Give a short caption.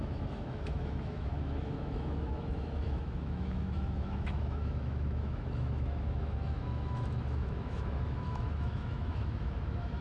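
Low, steady rumble of a passenger ship's diesel engines as the fast ship KM Gregorius backs slowly away from the pier, with faint voices in the background.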